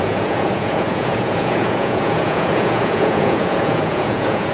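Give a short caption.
Heavy rain falling steadily on a window: an even, unbroken hiss of rain with scattered individual drop taps.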